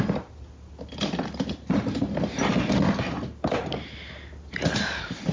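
Die-cast toy monster trucks clattering and knocking against one another, an irregular run of clicks and clacks as a hand rummages through the pile.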